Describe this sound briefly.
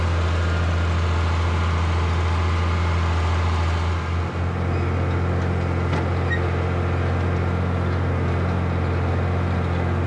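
Farm tractor engine running steadily while driving.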